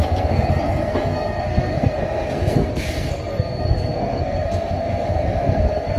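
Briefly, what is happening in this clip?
A diesel locomotive passes close by with its engine running.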